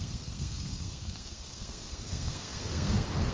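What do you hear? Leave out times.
Oil sizzling steadily in a hot cast-iron skillet with garlic, pimento and rosemary frying in it, over a low, uneven rumble.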